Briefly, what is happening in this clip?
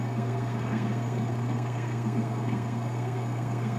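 Steady low hum with a faint hiss underneath: background room tone, with no distinct sound event.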